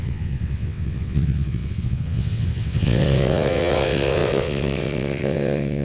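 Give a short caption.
Off-road motorcycles riding a dirt trail one after another, their engines revving up and easing off as they pass.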